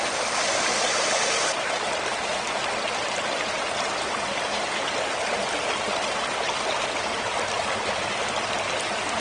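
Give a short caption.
Stream water running steadily, an even rushing wash.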